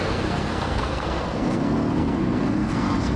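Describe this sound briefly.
Motorcycle engine running while riding, with wind noise over the microphone.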